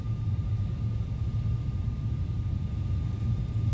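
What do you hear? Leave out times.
Steady cabin noise of a jet airliner on approach: a loud, even low rumble of engines and airflow, with a thin steady high tone above it.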